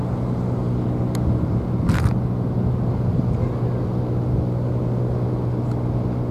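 A steady low engine hum at idle, with one even pitch throughout. A faint click comes about a second in, and a short hiss about one and a half seconds in.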